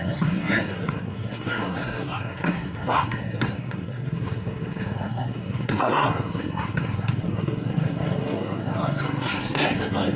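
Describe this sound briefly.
A ball being struck again and again during a rally, giving sharp smacks at irregular intervals, about half a dozen in all, over the steady chatter and calls of a large crowd.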